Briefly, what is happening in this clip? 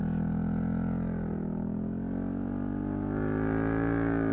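KTM 1290 Super Duke R's V-twin engine under way. The pitch climbs in repeated pulls under throttle and drops back between them at the shifts.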